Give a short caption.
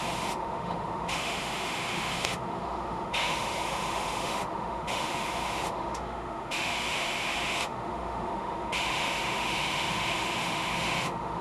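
Airbrush spraying sepia paint through a stencil onto a fishing lure to lay tiger stripes.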